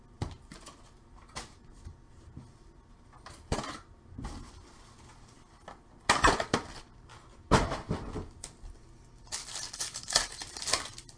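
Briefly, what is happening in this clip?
Hands tearing open a sealed hockey trading-card box and handling its foil packs: tearing and crinkling of wrapping and cardboard, with scattered clicks and taps.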